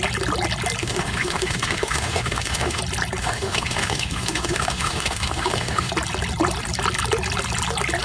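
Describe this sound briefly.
Steady trickle and splash of water running into a small koi pond.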